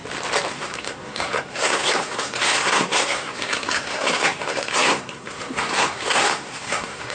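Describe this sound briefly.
Gift wrapping paper crinkling and tearing in irregular bursts as a Jack Russell terrier puppy bites and pulls at a wrapped present.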